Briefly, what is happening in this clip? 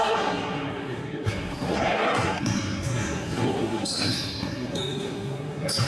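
Live sound of an indoor basketball game: a basketball bouncing on a hardwood gym floor among players' indistinct shouts and calls, echoing in a large hall.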